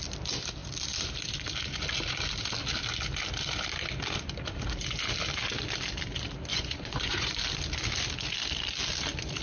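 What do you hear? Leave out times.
Clear cellophane shrink wrap crinkling and crackling as it is peeled off a cardboard perfume box by hand.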